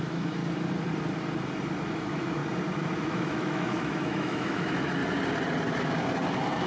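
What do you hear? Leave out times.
Low, continuous motor rumble that swells and fades several times, typical of passing vehicles, with indistinct voices.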